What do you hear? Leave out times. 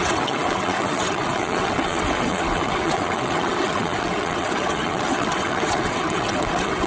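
A stream running steadily, an even rushing of water.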